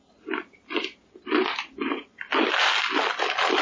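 A person chewing a mouthful of crunchy meat granola made mostly of dehydrated beef, with coconut flakes and macadamia nuts. It starts as separate crunches about every half second, then turns to denser, continuous crunching from about two and a half seconds in.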